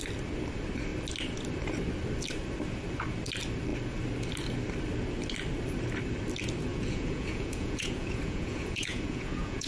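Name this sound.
chewing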